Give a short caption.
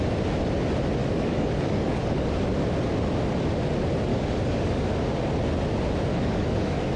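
Steady, loud rush of airflow over a camera mounted outside on the wing of a Socata TB20 light aircraft in cruise, mixed with the aircraft's engine and propeller noise.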